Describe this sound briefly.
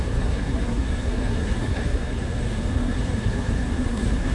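Twin electric motors and propellers of a MyTwinDream FPV plane running at a steady cruise: a constant whine that barely changes pitch, over wind rushing across the onboard microphone.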